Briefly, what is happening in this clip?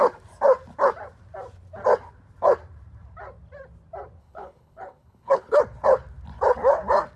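A young (11-month-old) protection dog barking repeatedly at a decoy who is acting suspiciously.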